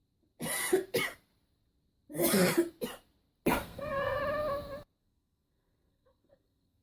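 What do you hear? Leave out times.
A person coughs in short pairs, and a calico cat answers with a wavering, complaining meow.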